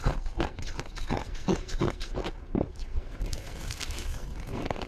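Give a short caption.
Close-miked chewing of shaved ice.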